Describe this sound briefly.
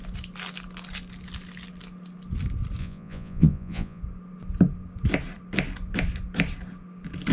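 Small paring knife working an onion on a wooden cutting board: quick light clicks and crackles of the knife peeling away the dry skin.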